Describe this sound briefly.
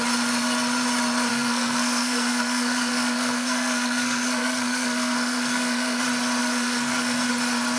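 Pampered Chef Deluxe blender motor running steadily on its grind program, grinding roasted hazelnuts into a thick, creamy nut paste.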